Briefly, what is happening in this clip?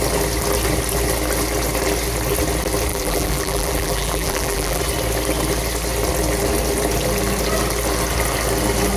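Catfish curry in coconut milk simmering in a pot: a steady bubbling hiss.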